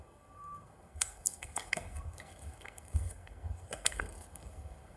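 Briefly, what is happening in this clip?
A few sharp plastic clicks as a gashapon capsule is pried open.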